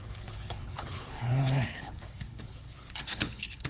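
Jacket fabric scraping and rubbing against a body-worn camera as the wearer moves, with a brief low hum about a third of the way in. Near the end comes a quick cluster of clicks as keys go into a door lock.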